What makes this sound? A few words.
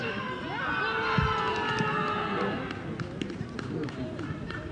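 cheering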